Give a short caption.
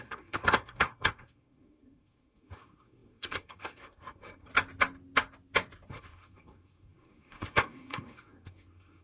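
Irregular clusters of sharp clicks and light taps from screws, a screwdriver and metal case parts being handled as a cooler radiator is fastened into a PC case.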